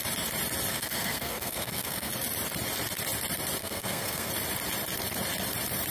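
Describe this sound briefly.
Electric arc welding on a steel pipe joint: the arc runs steadily and unbroken.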